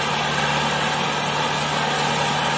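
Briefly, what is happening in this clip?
Mahindra 575 DI tractor's four-cylinder diesel engine running steadily under load as it pulls a heavily laden sand trolley through soft sand.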